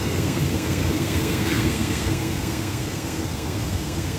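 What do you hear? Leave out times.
Alsthom diesel-electric locomotive pulling a train of coaches into a station.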